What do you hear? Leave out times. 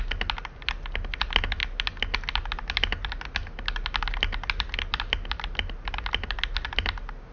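Typing on a TM680 mechanical keyboard fitted with lubed Akko Vintage White linear switches, lubed stabilizers and Poron switch pads: a fast stream of muted key clacks in runs, with short pauses between them.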